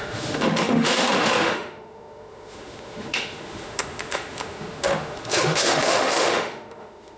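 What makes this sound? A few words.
cordless drill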